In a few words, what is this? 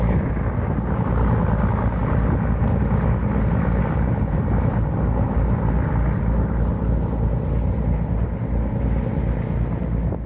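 boat engine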